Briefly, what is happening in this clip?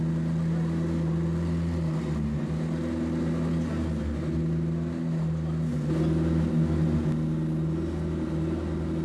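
McLaren P1 GTR's twin-turbo V8 idling steadily with a deep, even note that shifts slightly in pitch now and then.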